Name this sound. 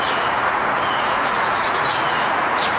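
bird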